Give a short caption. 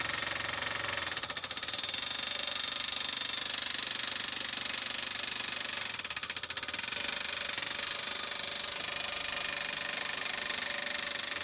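Skid steer running hard while its hydraulic Texas Post Driver TPD-500 hammers continuously, driving a post into limestone ground.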